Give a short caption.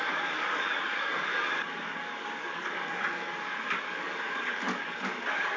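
Large electric dough mixers running.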